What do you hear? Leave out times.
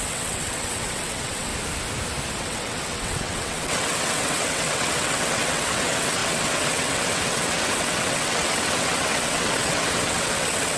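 Steady rush of water.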